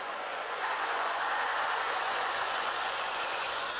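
Electric tram passing close by, the steady running noise of its steel wheels on the rails growing louder about a second in.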